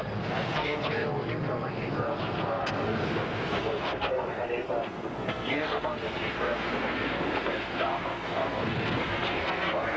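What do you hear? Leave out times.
Steady AH-64 Apache helicopter engine and rotor noise heard from the cockpit, with crew voices talking over the radio intercom during a target run.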